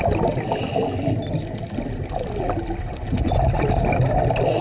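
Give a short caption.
Scuba regulator exhaust bubbles heard underwater.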